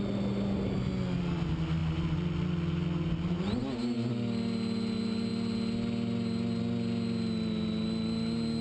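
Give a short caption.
Quadcopter's electric motors and propellers humming steadily as heard from on board.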